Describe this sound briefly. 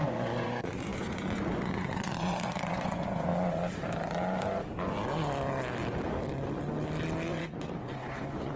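Rally car engines revving hard as several cars pass in turn, the pitch climbing and dropping repeatedly with each gear change and lift off the throttle.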